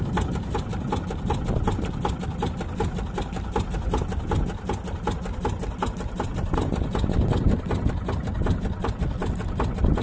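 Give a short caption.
Small fishing boat's engine running steadily, with a rapid, even clatter over a low rumble.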